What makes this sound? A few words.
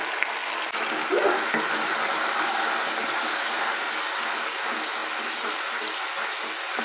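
frying pan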